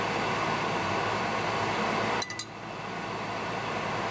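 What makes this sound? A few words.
frying food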